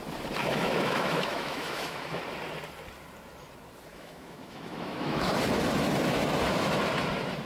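Small waves breaking and washing up the sand at the water's edge, coming in two surges; the second, about four and a half seconds in, is the louder.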